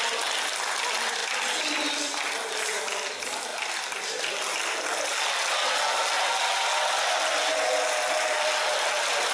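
Audience applauding, with voices in the crowd rising near the end.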